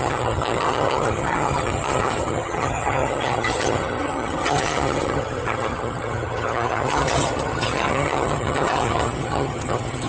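Hydraulic excavators working peat soil: a steady low engine drone with irregular clanks and knocks from the machines.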